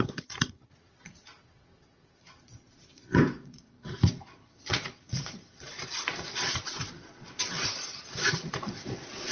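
Small clicks of a screwdriver tip pressing a tiny magnet into a hole in a wooden box rim, then a sharp knock on the workbench about three and a half seconds in, the loudest sound, followed by a few lighter knocks and a growing rustling, scraping handling noise as the box is moved about.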